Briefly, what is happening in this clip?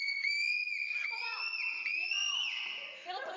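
A young woman's voice singing a run of very high held "ah" notes in whistle register, about six short notes one after another, each stepping a little higher, pushed up by a call to "go higher" in a pitch-matching game.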